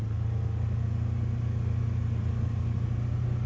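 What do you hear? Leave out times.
Steady low hum of a running engine.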